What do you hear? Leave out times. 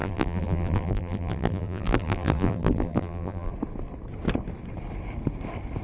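Skis sliding and scraping over hard groomed snow at speed, with many sharp edge scrapes and wind rumbling on the microphone.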